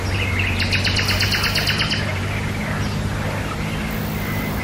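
A bird's rapid, evenly pulsed trill lasting about two seconds, with a thin high note near the end, over a faint steady low hum.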